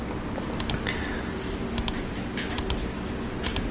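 Computer mouse button clicking: four quick double clicks about a second apart over a faint low hum.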